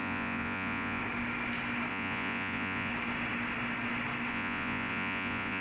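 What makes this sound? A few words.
machine hum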